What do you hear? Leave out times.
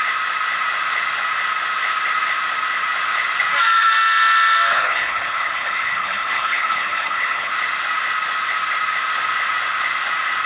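LokSound 4 DCC sound decoder in an HO-scale SD45T-2 model locomotive, playing a diesel locomotive idling through its small speaker. Three horn blasts sound over it.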